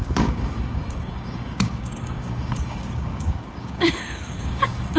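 A tennis ball bouncing on pavement in a few sharp taps, and a small puppy giving a couple of short yips near the end.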